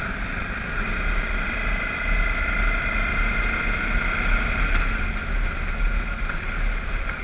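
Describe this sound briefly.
BMW F650GS motorcycle engine running steadily under way, with a low rumble of wind on the microphone.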